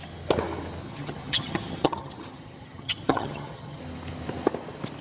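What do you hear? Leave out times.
A tennis rally on a hard court.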